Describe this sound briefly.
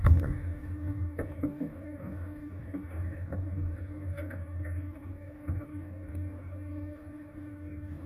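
Steady low drone of a crab-fishing vessel's engine.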